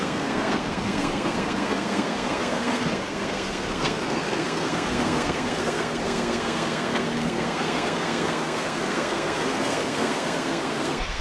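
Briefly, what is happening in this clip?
Center-console boats with outboard motors running fast through choppy inlet water: a steady rush of waves and hull spray, with a faint engine drone underneath.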